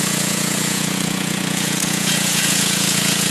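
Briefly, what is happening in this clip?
Small engine of an old walk-behind rotary lawn mower running steadily while mowing grass, with a few stretches of louder rasping hiss.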